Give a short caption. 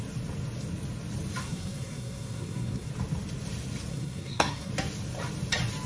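Food frying in a pan on a stovetop.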